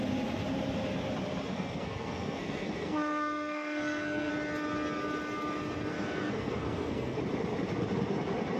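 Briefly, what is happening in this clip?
An Indian Railways train passes close alongside on the adjacent track, with a steady loud rush and rattle of wheels on rail.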